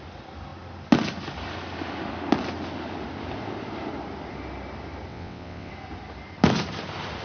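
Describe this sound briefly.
Distant aerial firework shells bursting.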